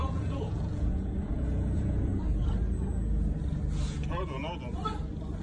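Steady low rumble of an idling motor vehicle engine, with people's voices talking over it in short stretches.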